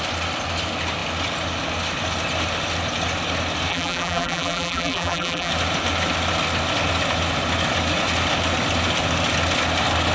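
Compact rice combine harvester's diesel engine running steadily under load while it cuts paddy, with a fast low throb. It grows slowly louder as the machine comes closer.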